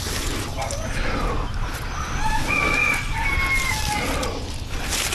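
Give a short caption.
Birds calling.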